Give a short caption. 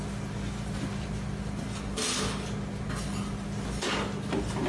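Young raccoons scuffling in a wire cage.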